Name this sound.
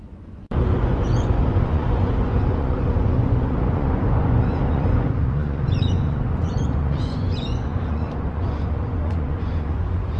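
traffic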